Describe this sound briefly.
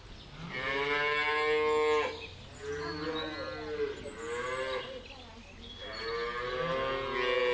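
Cattle mooing: a run of long, drawn-out moos, several overlapping.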